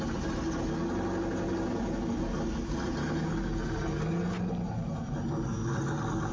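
1997 Ford Mustang SVT Cobra's 4.6-litre DOHC V8 idling through its dual exhaust, a steady loud idle whose pitch rises and dips slightly every couple of seconds. A single sharp click about four and a half seconds in.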